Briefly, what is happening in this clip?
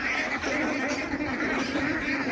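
A large flock of white domestic ducks quacking without a break, many calls overlapping into a continuous din.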